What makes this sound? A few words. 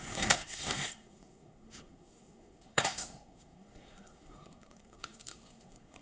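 bread cutting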